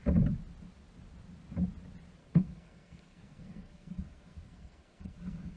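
Knocks and thumps against a kayak hull as gear and fish are handled aboard: three louder ones, the sharpest near the middle, over a low steady rumble.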